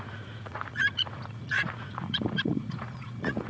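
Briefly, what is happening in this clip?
A flock of helmeted guinea fowl calling.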